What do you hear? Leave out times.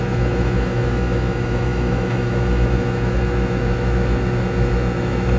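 Aquarium water pump humming steadily.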